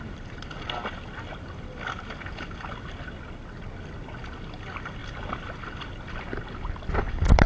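Live fish thrashing and splashing in a net drawn up in shallow water, with light scattered splashes and, near the end, a few loud sharp slaps as a large fish flaps at the surface.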